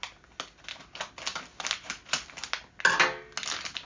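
Scissors snipping open a plastic squishy packet, then the plastic wrapper crinkling as it is handled: a run of quick, irregular clicks and rustles.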